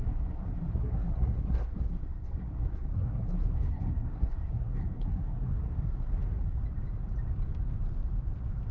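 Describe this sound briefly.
Steady low rumble of road and engine noise from a car driving on a freeway, heard inside the cabin, with a few faint ticks.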